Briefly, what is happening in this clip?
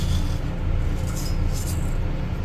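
Steady low kitchen background hum with a few faint light ticks.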